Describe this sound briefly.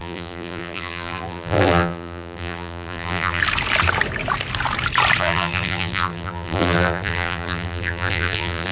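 Cut bamboo shoots being washed by hand in a basin of water.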